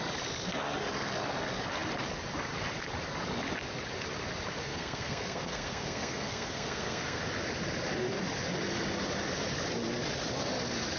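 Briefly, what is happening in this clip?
Shallow river water rushing steadily.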